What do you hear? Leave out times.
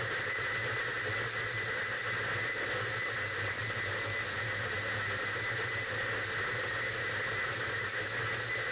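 Harsh noise wall: a loud, unchanging wall of heavily distorted static with a steady high tone running through it.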